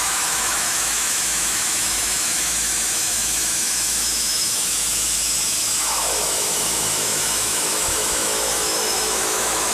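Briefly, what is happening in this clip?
Seaplane's turboprop engines heard from inside the cockpit, running steadily at low power while the plane taxis on the water, with a loud hiss and steady low engine tones.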